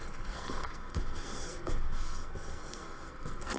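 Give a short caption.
Bone folder drawn along the groove of a scoring board, scoring a fold line into thick cardstock.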